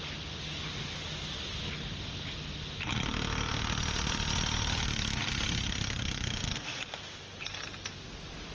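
Cordless impact wrench hammering for about four seconds, starting about two and a half seconds in, breaking loose the piston retaining nut on a hydraulic cylinder rod.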